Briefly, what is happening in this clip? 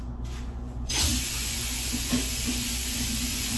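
Scattered light clicks and knocks of kitchen things being handled.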